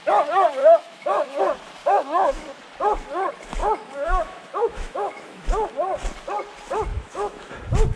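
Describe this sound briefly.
Hunting dog barking repeatedly on the boar hunt.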